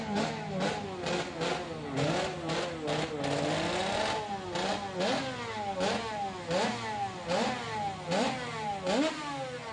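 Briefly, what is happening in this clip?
Vintage racing motorcycle engine revved hard while standing still, in quick repeated throttle blips.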